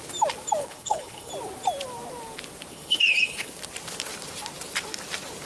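Small dog whining, a string of about six short yelps that each fall in pitch, then a single short high squeak about three seconds in.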